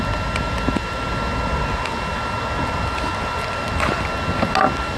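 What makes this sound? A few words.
background noise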